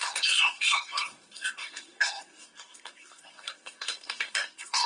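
Girls' high-pitched shrieks and squeals at being sprayed with cold water, loudest about half a second in, mixed with short hissing bursts from hand-pump pressure sprayers.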